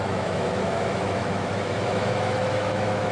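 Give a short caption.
Engines of a Liebherr 996 mining excavator and a Caterpillar 769 haul truck running steadily under load.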